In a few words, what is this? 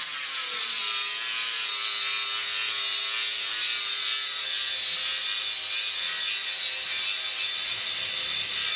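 angle grinder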